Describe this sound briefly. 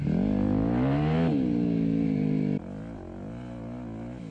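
Dirt bike engine running on a trail ride, its revs rising and falling repeatedly as the rider throttles on and off.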